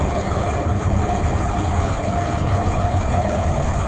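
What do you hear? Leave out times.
Electric hoist's travel motor driving the trolley along the steel monorail: a steady electric hum with a rolling rumble.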